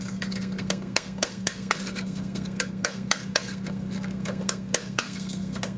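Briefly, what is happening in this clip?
Rapid, sharp metal-on-metal taps in irregular bursts as a screwdriver is worked against a stuck exhaust gasket on the heater box flange of a 1971 Volkswagen Beetle, chipping it off. A steady low hum runs underneath.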